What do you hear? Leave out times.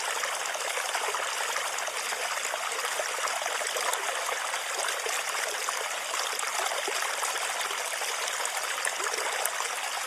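Steady running water, like a flowing stream, as a continuous background track without change or pauses.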